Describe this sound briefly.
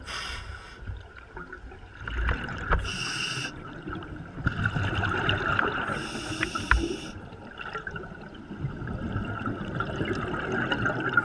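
Scuba diver breathing through a regulator underwater.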